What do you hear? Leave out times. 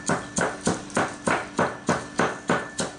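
Stone pestle pounding dry-roasted chillies in a granite mortar, grinding them fine.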